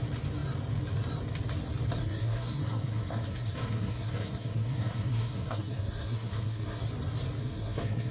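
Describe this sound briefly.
Egg fried rice sizzling in a wok over a gas burner while a metal spatula scrapes and clicks against the wok as the rice is stirred, with a steady low rumble underneath.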